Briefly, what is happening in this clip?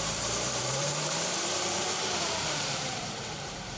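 Off-road 4x4 engine running steadily.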